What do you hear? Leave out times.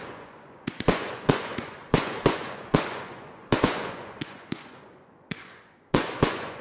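Fireworks display.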